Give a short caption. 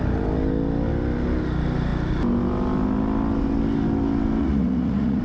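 KTM Duke 390's single-cylinder engine under way at speed, its pitch climbing as it accelerates.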